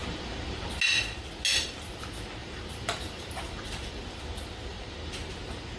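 Two sharp clinks with a short ring, under a second apart, as a metal spoon is set down on a glass plate. Later there are a few faint clicks of chopsticks against a metal bowl.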